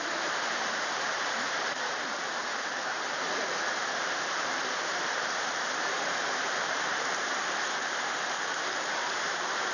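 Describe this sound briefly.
Heavy rain pouring down: a loud, steady hiss of falling water with no break.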